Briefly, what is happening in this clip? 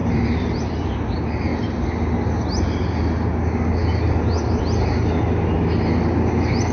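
Outdoor garden ambience: scattered short high bird chirps and insect calls.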